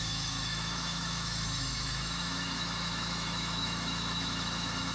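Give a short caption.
Small gas engine of a Bartell walk-behind concrete floor saw running steadily.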